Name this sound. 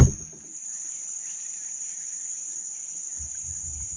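insects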